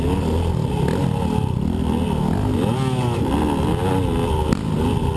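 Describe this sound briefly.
2015 Husqvarna TE125 two-stroke dirt bike engine running hard, its revs rising and falling constantly as it is ridden.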